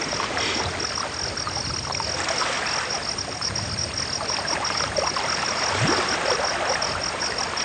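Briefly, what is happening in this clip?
A steady, high, rapidly pulsing chorus of calling insects in a rainforest clearing.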